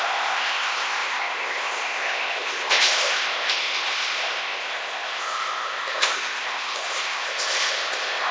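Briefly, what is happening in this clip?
Ice skates scraping and carving across a hockey rink, a steady hiss, broken by a handful of sharp clacks from hockey sticks and the puck.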